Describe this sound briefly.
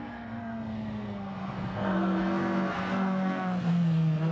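Classic rally cars racing past one after another on a closed tarmac road stage, each engine revving hard, its pitch rising and falling through gear changes as it approaches and passes.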